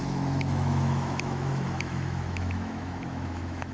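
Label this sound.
vehicle engine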